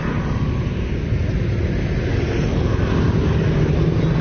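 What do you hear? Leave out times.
Street traffic noise.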